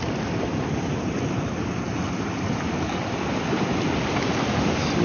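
Steady rushing noise of wind and water, with nothing standing out.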